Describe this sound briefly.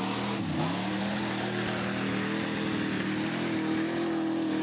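Off-road race truck engine running hard at high revs.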